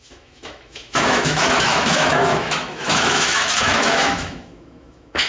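A dented steel car fender clattering and scraping on a concrete floor for about three seconds, then a short clatter near the end.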